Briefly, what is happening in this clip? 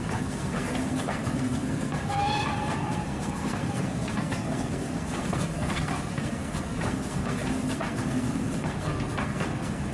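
A railway train running on the rails: a steady rumble with frequent clicks from the wheels over the rail joints.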